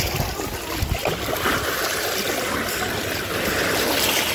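Shallow sea water lapping and sloshing over a pebble shore, with one sharp click about a second in.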